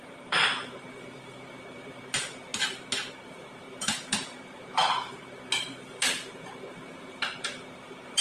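A cooking utensil clicking and tapping against a nonstick frying pan as noodles are stirred: irregular sharp clicks, with a quick run of clinks near the end. A faint steady hum lies underneath.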